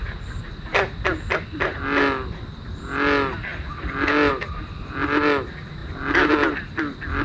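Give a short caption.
Frogs calling.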